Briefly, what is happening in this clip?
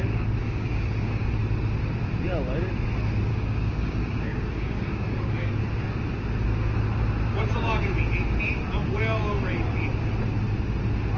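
Steady low hum of idling police vehicle engines, with faint, indistinct voices in the background.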